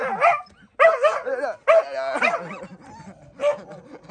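Dogs yipping and whining as they scuffle with one another: a run of short calls bending up and down in pitch, quieter over the last second or so.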